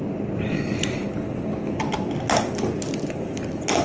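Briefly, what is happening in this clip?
Close-up mouth sounds of a person biting and chewing crunchy edible clay (nzu), a series of sharp, irregular crunches.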